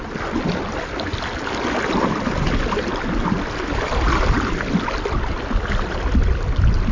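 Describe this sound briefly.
River water rushing and churning around the wading angler.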